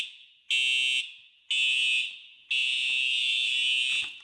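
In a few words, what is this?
fire alarm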